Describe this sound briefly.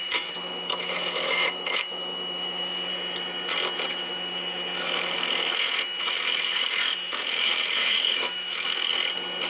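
Wood lathe running, with a low hum and a steady high whine from the machine, while a thin wooden stem spinning on it is worked by hand: a hiss of abrasion on the wood that stops and starts in many short breaks.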